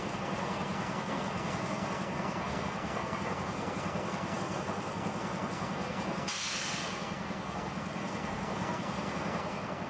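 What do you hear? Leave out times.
GE B32-8 diesel-electric locomotive's 12-cylinder engine idling with a steady low hum.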